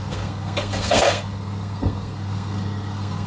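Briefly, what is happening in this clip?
A few knocks and clatters of a spoon against a metal saucepan as lemon peels are stirred in hot water.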